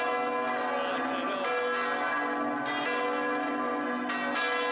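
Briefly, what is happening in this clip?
Full peal of Prato Cathedral's church bells, all swinging together in a festive plenum; overlapping strokes ring on without a break.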